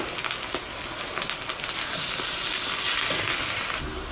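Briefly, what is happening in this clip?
Battered tara-no-me shoots deep-frying in oil in a small pan.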